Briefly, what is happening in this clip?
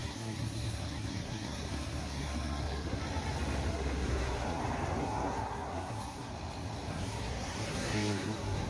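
A brush cutter's small petrol engine running, its pitch rising and falling several times as the throttle changes while cutting grass, under heavy wind rumble on the microphone.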